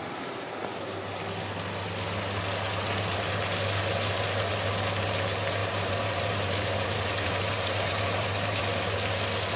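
Small floured whole fish sizzling as they fry in shallow oil in a pan, the sizzle growing louder about two seconds in.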